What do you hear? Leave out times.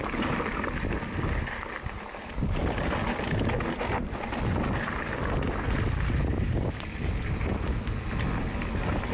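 Electric mountain bike rolling down a dirt and rock singletrack: tyres rumbling over the trail, the noise swelling and dropping with the terrain, mixed with wind buffeting the camera microphone.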